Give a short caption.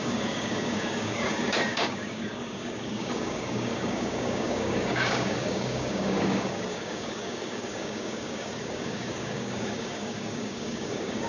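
Gas torch flame hissing steadily while heating a motorcycle brake shoe during relining.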